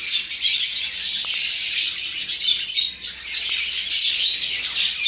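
A colony of budgerigars chattering, with many birds chirping and squawking at once in a dense, continuous high-pitched chorus.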